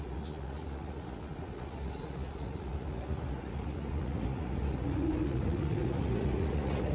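Izuhakone Railway 7000 series electric train heard from inside the passenger car: running rumble growing louder as it picks up speed. From about four and a half seconds in, the whine of its resistance-controlled traction motors rises slowly in pitch.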